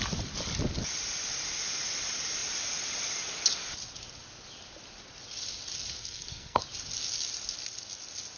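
Stone roller grinding spice paste on a flat grinding stone for about the first second, then a steady high hiss that breaks off about four seconds in and comes back near the end, with a few sharp clicks.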